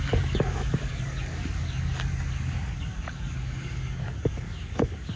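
Birds chirping in short falling notes, with scattered footsteps on asphalt and a low steady hum that fades about four seconds in.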